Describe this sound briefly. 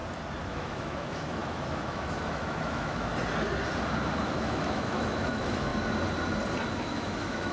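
City street traffic with an articulated electric trolleybus approaching.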